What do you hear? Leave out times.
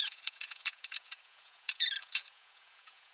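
Plastic bag of cotton swabs being handled and unpacked: crinkling and squeaking in quick, irregular spells.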